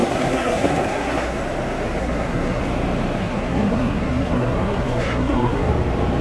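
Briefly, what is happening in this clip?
Steady road and engine rumble of a Marcopolo Paradiso 1800 DD G8 double-decker coach on a Volvo B450R chassis, on the move.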